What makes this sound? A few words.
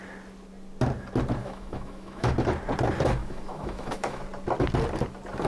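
plastic bricks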